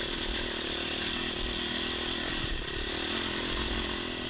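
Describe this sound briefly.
Dirt bike engine running as it climbs a rocky gravel track, its note rising and falling with the throttle, with loose stones clattering under the tyres.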